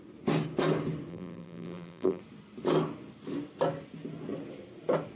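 Wooden boards knocking against each other and the wooden workbench as a frame is set in place by hand: about seven separate hard knocks at uneven intervals.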